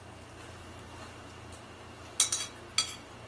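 Spoons clinking against bowls: several sharp clinks in the second half, the loudest near the end, over a steady low hum.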